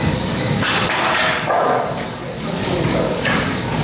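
A few short rustling noises and a thump from a person shifting position on a gym mat, about a second in, over steady room noise.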